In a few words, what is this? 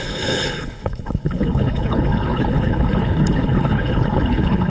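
underwater noise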